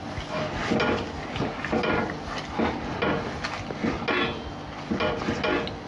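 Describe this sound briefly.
Milled malt grains being stirred into warm water in a stainless steel pot at mash-in.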